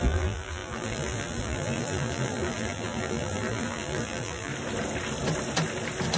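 Hot oil sizzling and bubbling as floured alligator gar pieces deep-fry in a large cast iron pan, over a steady low rumble.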